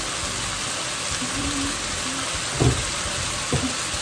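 Chicken pieces, onion, garlic and ginger sizzling steadily in oil in a frying pan, with a couple of brief low thumps about three seconds in.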